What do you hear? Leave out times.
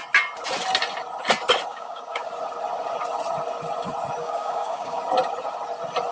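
Sheet-metal pieces clinking and scraping as they are handled.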